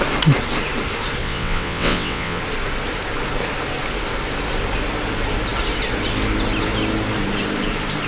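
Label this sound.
insect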